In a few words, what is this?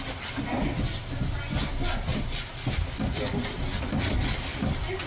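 spray bottle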